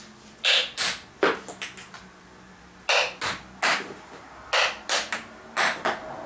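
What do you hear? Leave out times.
Table tennis ball bouncing and being tapped.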